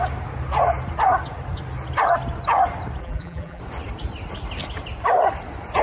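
Beagle hound baying in short, pitched barks, mostly in pairs, with a pause of a couple of seconds midway.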